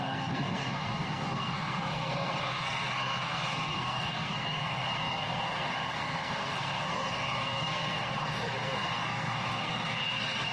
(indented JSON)
{
  "title": "The Airport Pub",
  "date": "2010-09-30 15:20:00",
  "description": "Pub, family, airplane, children",
  "latitude": "53.36",
  "longitude": "-2.26",
  "altitude": "78",
  "timezone": "Europe/London"
}